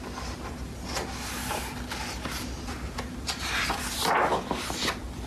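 Paper rustling as a page of a large hardcover picture book is handled and turned, with the loudest swish of the turning page about four seconds in.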